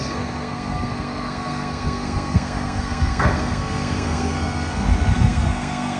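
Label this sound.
engine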